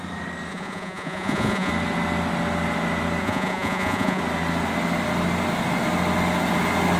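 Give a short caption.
ScotRail Class 158 diesel multiple unit pulling away from the platform.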